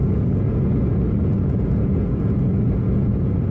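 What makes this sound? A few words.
airliner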